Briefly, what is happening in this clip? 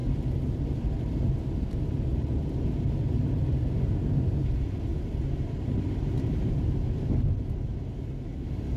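Steady low drone of a truck driving on a wet highway, heard from inside the cab: engine and tyre noise on the rain-soaked road.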